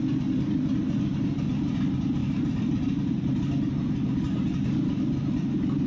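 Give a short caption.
Buick 3.8-litre V6 running steadily on an engine stand, outside any car, just after being started.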